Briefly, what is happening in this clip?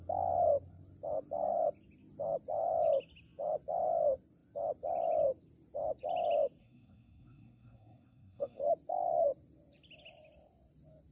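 Spotted doves cooing.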